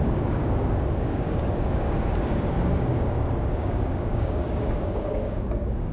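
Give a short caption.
City traffic and wind rumble heard from a moving bicycle, with vehicles running alongside.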